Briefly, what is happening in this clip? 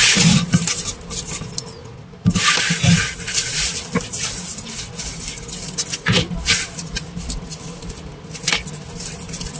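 Dry natural raffia strands rustling and scratching as hands pull, gather and knot them, in repeated short bursts, with a few sharp clicks between them.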